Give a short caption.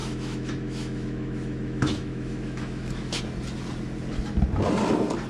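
A steady low hum runs underneath.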